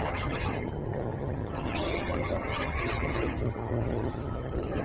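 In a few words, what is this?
fishing reel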